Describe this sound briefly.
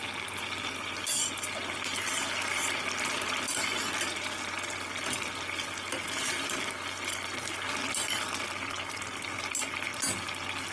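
Prawn and okra curry simmering in a stainless steel pot.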